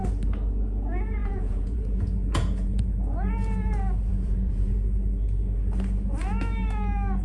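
A long-haired cat meowing repeatedly, about five meows a second or more apart, each rising then falling in pitch; the longest comes about six seconds in. A couple of light knocks fall between them.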